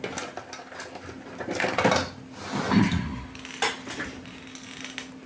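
Metal hand tools clinking and clattering as they are handled, a few separate clinks with the busiest cluster about one and a half seconds in. A faint steady hum runs beneath.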